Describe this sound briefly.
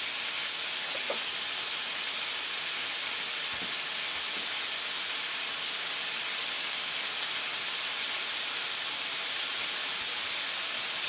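Chicken pieces sizzling steadily as they fry in a nonstick frying pan over a gas burner, with a few sharp knocks of chopsticks against the pan.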